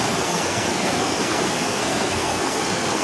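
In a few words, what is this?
stream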